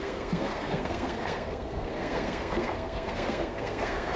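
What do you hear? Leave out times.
Steady wind and sea noise on the microphone at the water's edge.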